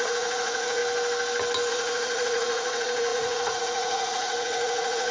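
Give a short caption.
KitchenAid Professional 550 HD stand mixer running steadily with its flat paddle beater, mixing a thickening batter; a steady motor whine with a few light clicks over it.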